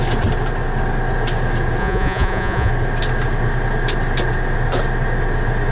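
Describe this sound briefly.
RV rooftop air conditioner starting up.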